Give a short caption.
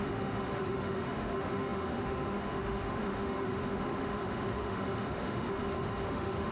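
Steady, loud cockpit drone of an F-16 fighter jet in flight: engine and rushing air heard from inside the cockpit, with a couple of steady hum tones running through it.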